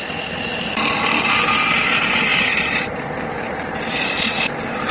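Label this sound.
wood lathe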